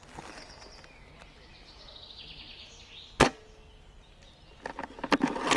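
A single sharp shot from a spring-powered L96-type bolt-action airsoft sniper rifle, with a short faint ring after it. About a second and a half later comes a run of clicks and rattles.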